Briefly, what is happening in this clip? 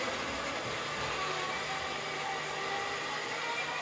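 Electric grinder running, grinding soaked red chillies with a little water into a paste.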